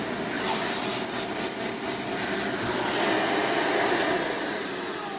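Hoover Elite upright vacuum with an Elite Supreme motor running in tool mode through its hose, rushing air with a loud high whistle; its suction leaks because the tool hookup is poorly sealed. Near the end the motor winds down, its whine falling in pitch and fading.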